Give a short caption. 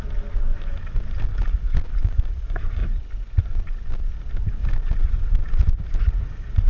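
Mountain bike descending a dirt singletrack at speed: a steady wind rumble on the microphone, with the tyres rolling over dirt and gravel and the bike rattling over bumps.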